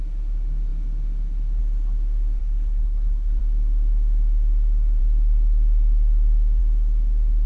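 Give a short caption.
A 4x4 driving across soft desert sand: a continuous low rumble of engine and tyres.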